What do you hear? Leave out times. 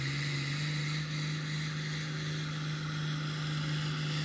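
International Harvester 1256's turbocharged diesel engine pulling a sled under heavy load, holding a steady high speed with a high whine above the engine note.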